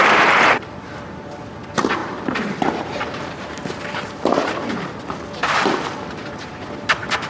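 Crowd applause that cuts off abruptly under a second in, then a tennis rally on a clay court: sharp racket-on-ball strikes every second or two, with softer ball bounces between.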